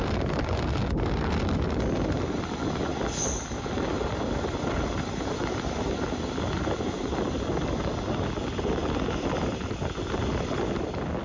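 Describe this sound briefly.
Rushing rumble and wheel noise of a passenger train running at speed, heard from an open carriage window.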